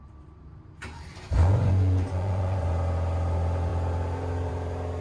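2021 Mercedes-AMG GT Black Series' twin-turbo V8 starting: the starter turns it over about a second in, the engine catches with a sudden loud flare of revs, then settles into a steady idle.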